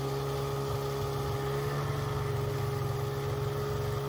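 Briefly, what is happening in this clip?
Snowmobile engine running steadily at low speed while towing snow tubes.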